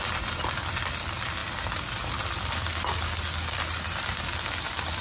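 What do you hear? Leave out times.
Prawns and rice noodles sizzling steadily in a frying pan while being stir-fried with tongs.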